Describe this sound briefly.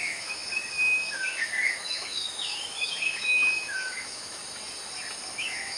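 Woodland ambience: a steady high-pitched insect drone with frequent short chirps and falling calls of small birds throughout.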